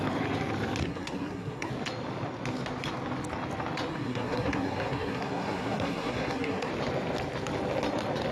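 Large-scale model train running along the track with a steady rumble and hum, its wheels clicking sharply and irregularly over the rail joints and points.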